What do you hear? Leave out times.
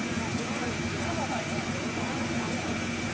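Roadside ambience: a vehicle engine idling steadily under faint background voices talking.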